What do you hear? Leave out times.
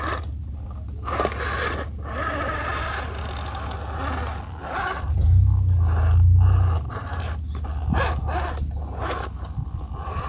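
RC rock crawler's brushless motor and gear drivetrain whining in stop-and-go spurts as it crawls over rock, with the tyres scraping and knocking on the stone.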